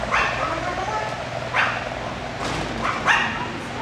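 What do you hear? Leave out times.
A small dog barking again and again in short, high-pitched barks, often in quick runs of two or three.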